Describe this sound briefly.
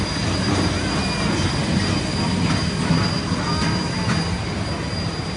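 Queensland Railways BB18¼ class steam locomotive 1089 and its tender rolling slowly past, wheels rumbling steadily on the rails, with scattered clanks and several short, high wheel squeals.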